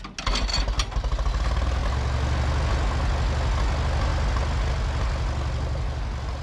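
Ferguson TED20 tractor's four-cylinder engine hand-cranked and catching about half a second in, then running steadily.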